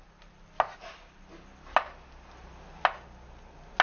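Meat cleaver chopping hot dogs into chunks on a wooden cutting board: about four sharp knocks, roughly one a second.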